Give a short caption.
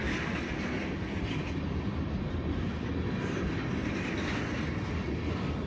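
Empty freight train of oil tank cars rolling past, its wheels clacking steadily over the rail joints.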